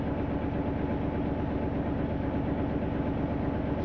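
Hino heavy truck's diesel engine running at low revs, a steady droning hum heard from inside the cab. A short click comes near the end.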